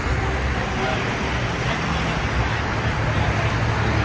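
Road traffic: a steady low hum of passing cars, with faint voices of passers-by.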